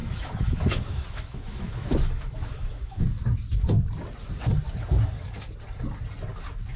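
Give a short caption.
Water slapping and sloshing against the hull of a small fishing boat drifting at sea, over a constant low rumble, with many irregular knocks and splashes.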